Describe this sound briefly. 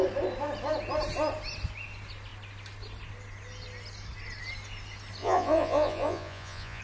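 A dog barking in several short bouts of quick barks, spread through the stretch, over a steady outdoor background.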